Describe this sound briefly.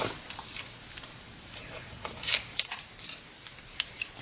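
Sticky tape and paper card being handled: an irregular run of small clicks and crackles.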